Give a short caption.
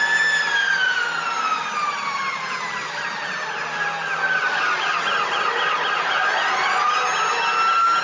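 Siren-like wailing.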